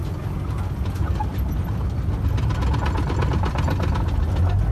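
Safari ride truck's engine running with a steady low rumble, heard from inside the vehicle. From about one and a half seconds in until near the end, a dense run of rapid clicking rattles lies over it.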